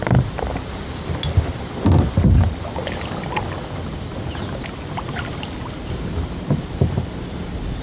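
Kayak paddling on calm river water: paddle strokes with small splashes and drips, and a couple of loud low knocks between one and a half and two and a half seconds in.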